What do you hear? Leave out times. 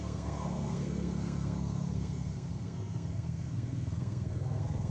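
Motor traffic passing on a nearby road, engines and tyres swelling and fading as about four vehicles go by, over a steady low hum.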